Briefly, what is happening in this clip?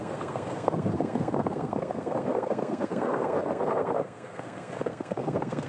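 A vehicle driving along, its running noise mixed with wind buffeting the microphone, which swells in a few louder gusts.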